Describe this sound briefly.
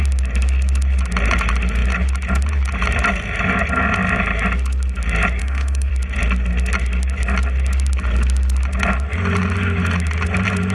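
Trailmaster 150 XRX go-kart's GY6 150cc single-cylinder four-stroke engine running under throttle while driving over dirt. The engine note eases off briefly a few times and picks up again.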